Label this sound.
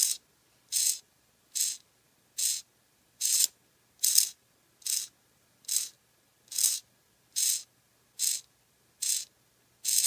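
servo motor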